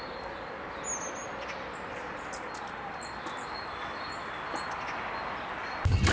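Outdoor ambience: a steady background hiss with a few faint, short bird chirps. About six seconds in, it cuts abruptly to a much louder low rumble with knocks.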